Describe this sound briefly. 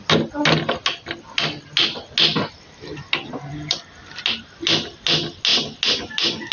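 Hammer driving a nail into a wooden stake.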